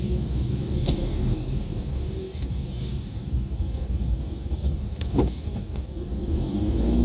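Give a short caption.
Car engine and road noise heard inside the cabin.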